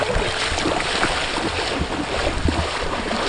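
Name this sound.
water splashing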